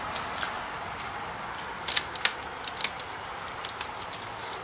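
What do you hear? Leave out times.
Scattered light clicks and rattles from an RV's entry door and screen door being handled.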